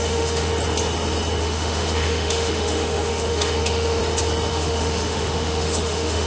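Compact XK 610 × 1830 mm two-roll rubber mill running with a rubber sheet banded on the roll, its drive motors and gearboxes giving a steady low hum with a steady whine above it. Scattered faint ticks sound over it.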